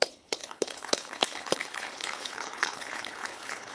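Applause: a run of sharp single handclaps, about three a second, with a crowd's scattered clapping building beneath them and carrying on after the single claps stop.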